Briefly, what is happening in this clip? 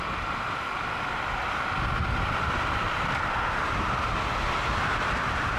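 Triumph Bonneville T120 motorcycle's 1200 cc parallel-twin engine, heard from a helmet camera.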